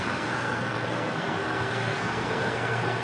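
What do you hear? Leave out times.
Steady mechanical hum with a faint high whine, slowly getting louder: a moored ship's running machinery heard on its open deck.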